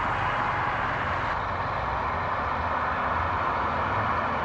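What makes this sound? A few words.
truck engine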